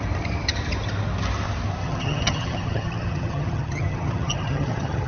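Doubles badminton rally: several sharp racket hits on the shuttlecock and a few short shoe squeaks on the court mat, over a steady low hum.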